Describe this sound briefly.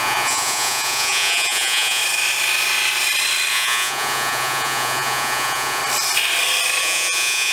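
A small power saw cutting a knife blank out of O1 tool steel.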